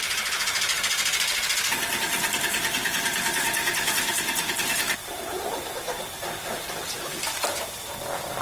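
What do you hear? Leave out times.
Woodturning tools cutting a green elm bowl blank spinning on a lathe: a dense scraping cut with a fast, even beat.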